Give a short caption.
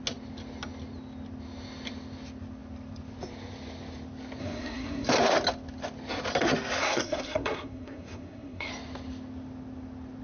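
Small metal parts and hand tools being handled inside an open amplifier chassis: scattered light clinks and taps.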